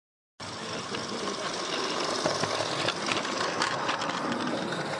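16 mm scale live-steam garden railway locomotive hissing steam: a steady rushing noise with scattered clicks, starting abruptly about half a second in.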